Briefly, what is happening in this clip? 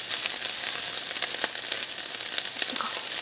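Slices of raw beef sizzling on a hot slotted stainless-steel tabletop grill: a steady hiss peppered with many small crackling pops.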